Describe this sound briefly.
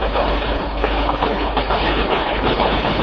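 Mumbai suburban local electric train running at speed, heard from its open doorway, with a freight train of covered wagons passing close on the next track: a loud, steady rush of wheels on rails.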